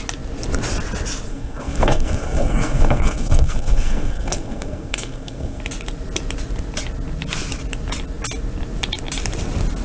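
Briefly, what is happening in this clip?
Plastic trigger spray bottle being pumped to spritz water onto a coloring-book page, the sprays sputtering out in big blobs rather than a fine mist, with a terry washcloth rubbing and dabbing the paper. Scattered clicks and rustles.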